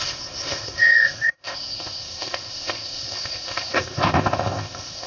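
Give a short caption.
Insects, crickets or cicadas, droning with a steady high buzz.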